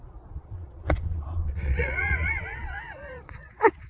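A golf club strikes the ball with a sharp click about a second in. It is followed by a high, wavering vocal cry that rises and falls several times for over a second, and a short sharp yelp near the end.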